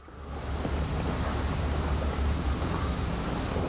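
A single sharp knock as the camera is set down on the mat, then a steady low rumble and hiss of room noise.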